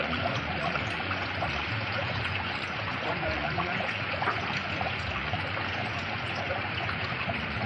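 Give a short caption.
Thin streams of water pouring and trickling off an earthen bank into a muddy pool, a steady splashing with many small drips and plinks scattered through it.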